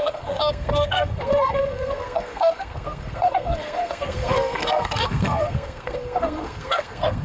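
A flock of whooper swans calling: many short calls from several birds, overlapping one after another.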